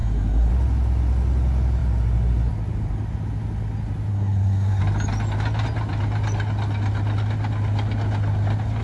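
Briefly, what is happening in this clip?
Diesel engine of a Komatsu D20P crawler bulldozer running, its pitch stepping up and down as the engine speed changes.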